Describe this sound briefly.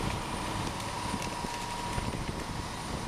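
Concrete mixer truck's diesel engine running steadily under load, heard from inside the cab, as the truck creeps forward in low gear with the drum discharging concrete.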